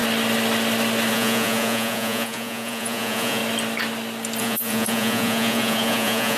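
Steady hum with an even hiss of compressed shop air running through a leak-down tester while its hose is fitted to a spark plug hole for the next cylinder.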